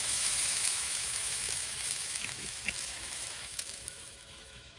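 Liquid sizzling on a hot stainless steel griddle over a wood stove, with a couple of small pops. It is loudest at first and fades steadily as the bubbling dies down.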